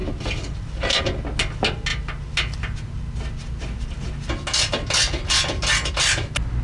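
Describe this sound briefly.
Hand ratchet wrench clicking in short, irregular runs while driving the bolts that hold a steel skid plate under the truck. The clicks come over a steady low hum.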